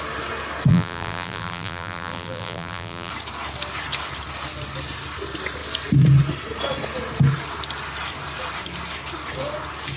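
A thin stream of tap water running into a stainless steel colander of live silkworms in a sink as they are rinsed and stirred by hand. Three dull knocks sound over it, one about half a second in and two close together a little past the middle, as the colander is handled.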